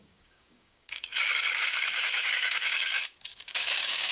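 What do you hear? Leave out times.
Small plastic beads rattling and clattering in a metal muffin tin as a doll is pushed down into them.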